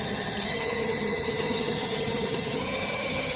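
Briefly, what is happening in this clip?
Homemade outboard motor driven by an old Ryobi 18-volt cordless drill motor, running under load with a steady whine as it pushes an inflatable pontoon boat.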